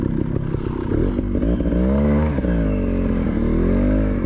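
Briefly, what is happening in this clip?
Gasgas TXT 250 two-stroke single-cylinder trials bike engine being ridden.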